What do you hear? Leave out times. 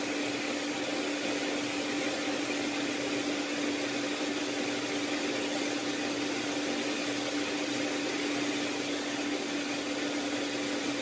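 Steady drone of aircraft engines heard from inside a flying aircraft's cabin: an even rushing noise with a constant hum that holds its pitch throughout.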